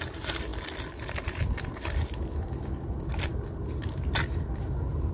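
Thin plastic bag crinkling as it is handled, with irregular small crackles and ticks, over a low rumble.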